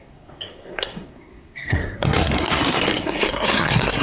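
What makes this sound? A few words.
handling noise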